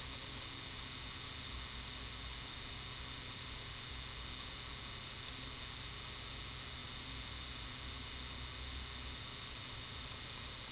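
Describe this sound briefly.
Steady background hiss with a faint high-pitched whine and a low hum, unchanging throughout; no distinct events.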